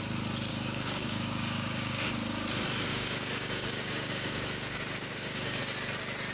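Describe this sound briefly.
Pressure washer motor and pump running steadily while a foam cannon sprays soap foam, with a hiss that swells and drops as the trigger is squeezed and released; the washer is running lazily, low on pressure.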